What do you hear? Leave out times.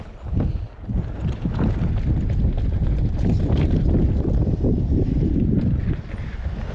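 Wind buffeting the camera microphone while a mountain bike rolls down rocky, dirt singletrack, with a steady rush and a constant clatter of small knocks and rattles from the bike over rough ground. The noise eases off briefly a few times.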